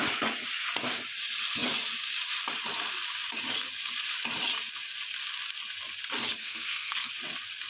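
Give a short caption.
Chopped egg parotta frying in a metal kadai, sizzling steadily.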